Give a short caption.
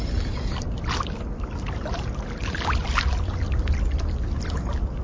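Sea water sloshing and lapping against a stand-up paddleboard, with a steady low rumble and scattered small clicks and splashes.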